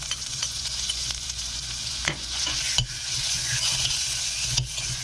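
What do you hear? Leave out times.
Ground pork and minced garlic sizzling in sesame oil in an earthenware pot, with a metal spoon stirring and scraping against the pot in scattered clicks.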